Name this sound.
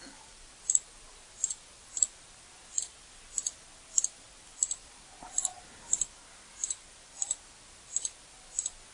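computer mouse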